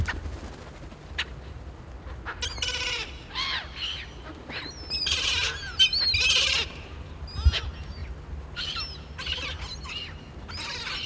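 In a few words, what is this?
gull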